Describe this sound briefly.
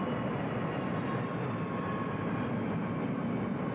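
Jet engines of a Lockheed L-1011 TriStar, three Rolls-Royce RB211 turbofans, on its landing roll along a wet runway: a steady rushing sound with faint high whining tones.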